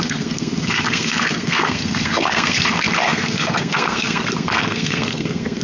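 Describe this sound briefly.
Bare feet wading through shallow, muddy water.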